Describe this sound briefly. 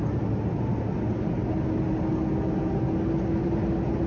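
Steady low rumble of a vehicle under way.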